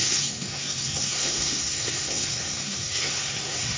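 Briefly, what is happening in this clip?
Salted climbing perch laid into hot oil in a wok.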